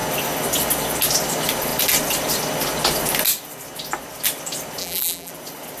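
A thin stream of tap water runs onto a wooden cutting board while hands pull apart a raw swimming crab, with scattered sharp clicks and crackles of shell. The steady water hiss cuts off suddenly about halfway through, and a few louder clicks follow.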